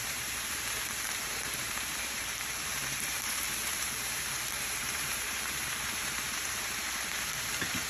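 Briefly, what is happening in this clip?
Sliced vegetables (okra, eggplant, long beans and bell pepper) frying in oil in a large skillet: a steady sizzling hiss, with a few light clicks of a spoon stirring.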